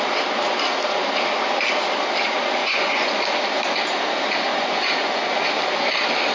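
Tinny, steady noise with light, irregular clicks about every half second to second, played back through a tablet's small speaker.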